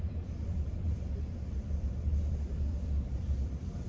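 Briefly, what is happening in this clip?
Steady low rumble of a GO Transit commuter train running along the track, heard from inside a passenger coach.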